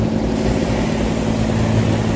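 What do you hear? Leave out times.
Steady low machine hum.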